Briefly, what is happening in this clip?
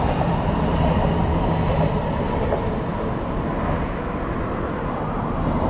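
Train running on the tracks below, a steady rolling noise with a faint whine running through it.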